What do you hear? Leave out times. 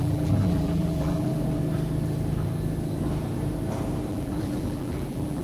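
Automatic carpet washing machine running: its electric gear motors, conveyor belt and rollers make a steady mechanical hum with several held tones over an even noise.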